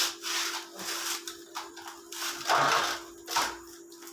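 Hands kneading soft wheat-flour dough in a parat: irregular squelching presses and slaps, the loudest a few bursts around three seconds in. A steady low hum runs underneath.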